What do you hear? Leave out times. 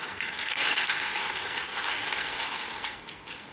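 Gravel trickling through a paper coffee-filter funnel into an empty plastic water bottle, the small stones rattling and clicking against the plastic.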